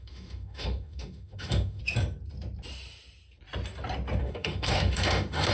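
Irregular clicks, knocks and scrapes of an old combi boiler's diverter valve being worked loose by hand and pulled out of its housing, busiest in the last two seconds.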